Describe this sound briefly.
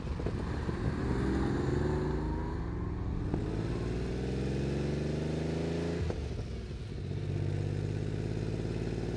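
Porsche 930 Turbo's 3.0-litre turbocharged flat-six engine pulling hard through the gears.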